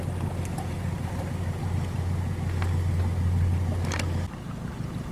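Wind noise on the microphone over open water: a steady low rumble with a light hiss and a couple of faint clicks. The rumble cuts off abruptly about four and a half seconds in.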